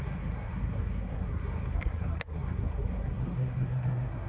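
Steady low engine rumble from a motor vehicle, with a sharp click about two and a half seconds in.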